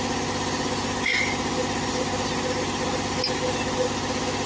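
A steady mechanical hum with two short metallic clinks, about a second in and again two seconds later, as metal parts are handled on a truck engine's cylinder head.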